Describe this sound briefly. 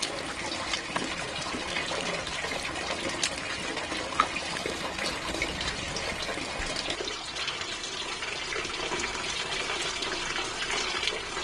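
Steady rushing of running water. Occasional light clicks of chopsticks against a steel bowl sound over it.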